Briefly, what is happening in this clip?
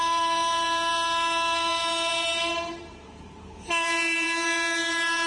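The Shaktipunj Express's locomotive horn sounds in long blasts as the express passes through the station without stopping.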